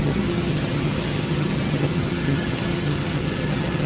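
Steady hum with several fixed tones over an even rush, from a propane burner and a small fan running beside a pan of hot oil.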